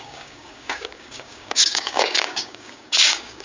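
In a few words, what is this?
footsteps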